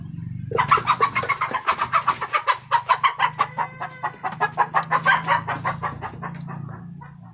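A chicken clucking in a loud, fast run of repeated calls, about seven or eight a second. It starts about a second in and fades out near the end.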